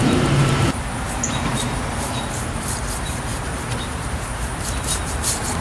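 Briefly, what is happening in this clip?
Paintbrush working chalk paint onto a wooden chair in quick short strokes, with faint scratchy brushing ticks throughout.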